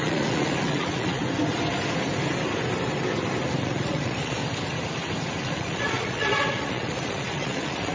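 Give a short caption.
Steady engine noise of a motor tricycle, heard from inside the tricycle.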